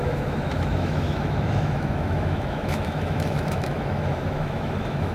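Steady low background rumble, with a few faint light clicks about three seconds in.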